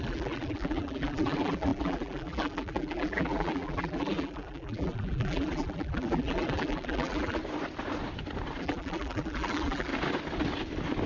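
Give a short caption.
Electric mountain bike's mid-drive motor whining steadily under full boost assist on a steep climb, with wind buffeting the action camera's microphone.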